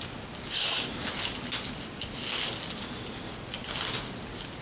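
Fine-tipped paint marker scratching on a paper hang tag in short strokes, faintly, with the loudest stroke about a second in.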